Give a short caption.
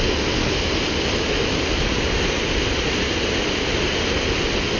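Steady rush of a waterfall cascading over rocks: a constant, loud noise with a deep rumble underneath.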